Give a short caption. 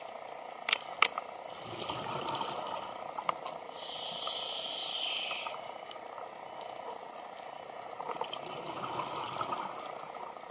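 A scuba diver breathing through a regulator underwater.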